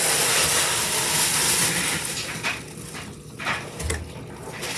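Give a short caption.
Cardboard box and packaging being handled and opened by hand: flaps bending and scraping, irregular knocks and rustling.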